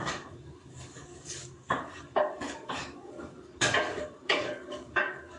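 Wooden chopping board knocking and scraping against a frying pan as chopped onions are tipped into it, with a knife tapping on a second board: about eight separate sharp knocks and clatters.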